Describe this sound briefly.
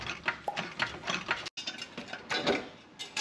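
Hand tools working on a truck's suspension: a ratchet clicking and metal tools and parts clinking and knocking, in short cut-together pieces.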